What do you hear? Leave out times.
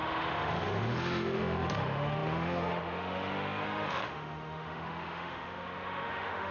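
Tuned Audi RS6 C7 twin-turbo V8s with aftermarket exhausts accelerating hard, the engine note rising and dropping back at each upshift.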